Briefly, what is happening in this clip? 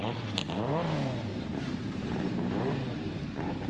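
Proton Putra's engine revved in several throttle blips, its pitch rising and falling each time, over a steady engine rumble.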